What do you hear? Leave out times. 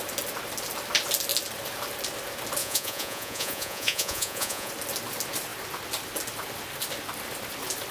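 Gentle rain falling steadily: an even hiss with many close individual drops landing as sharp ticks.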